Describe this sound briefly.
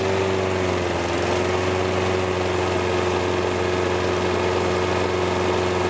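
Honda GXV120 single-cylinder four-stroke engine of a Honda HR 214 lawn mower running at a steady speed.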